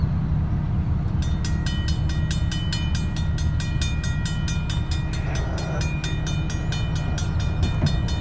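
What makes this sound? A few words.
crossing bell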